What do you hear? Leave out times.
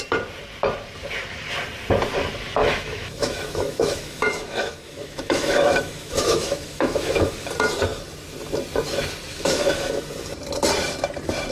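Wooden spatula stirring and scraping strips of pomelo peel around a nonstick wok, with irregular knocks of the spatula against the pan over a light sizzle.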